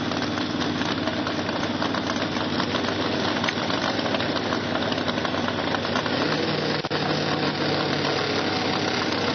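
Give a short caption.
A motor vehicle engine running steadily and loudly.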